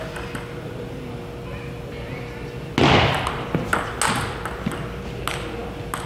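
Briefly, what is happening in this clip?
Table tennis ball clicks.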